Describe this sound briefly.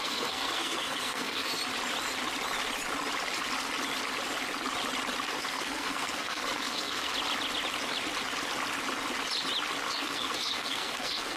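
Steady trickling of running water.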